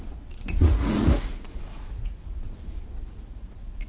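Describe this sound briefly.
Wooden lace bobbins clicking lightly against one another as pairs are picked up, crossed and twisted in Honiton bobbin lace, giving faint, irregular clicks.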